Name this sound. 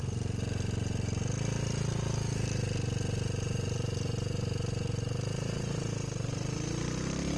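motorcycle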